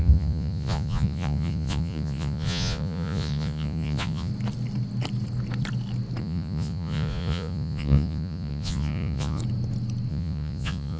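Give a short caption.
Close-miked chewing of a mouthful of rice, rendang and squid, with many scattered sharp mouth clicks and bites. A steady low hum and a faint high whine run underneath.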